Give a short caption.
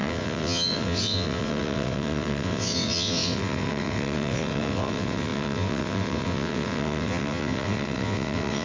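Pot of chicken sotanghon soup boiling, with a steady mechanical hum underneath and a few short high-pitched blips scattered throughout.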